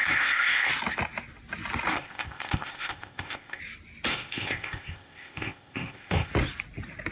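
Handling noise of a cardboard slipcase being slid back onto a plastic Blu-ray/DVD case: a brief rustle at the start, then scattered light clicks and rustles, with sharper clicks about four seconds in and twice more near the end.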